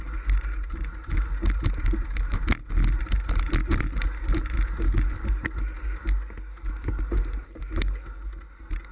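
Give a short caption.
Mountain bike riding over a loose, rocky trail: a loud, constant low rumble of wind on the bike-mounted action camera's microphone, with a dense irregular rattle and knocking of the bike and camera mount over the stones.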